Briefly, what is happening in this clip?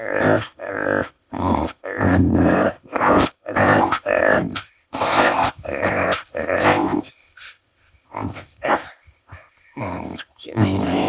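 Dog growling in play while tugging on a rope toy.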